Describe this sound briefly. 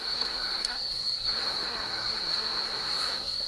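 Crickets singing in a steady chorus, one continuous high-pitched trill. Beneath it a softer hiss that breaks off briefly several times.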